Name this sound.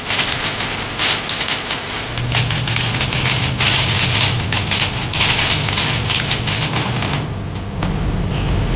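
aluminium foil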